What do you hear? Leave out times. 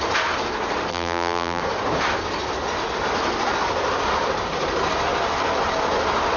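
A mine-train roller coaster's cars rattling and rumbling along the track at speed, heard from aboard, with a few sharp clacks.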